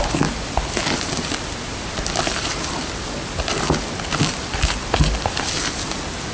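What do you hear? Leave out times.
Silicone spatula folding thick, airy egg-and-flour sponge batter in a glass bowl: irregular wet scraping and squishing strokes.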